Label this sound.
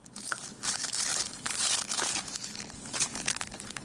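plastic bag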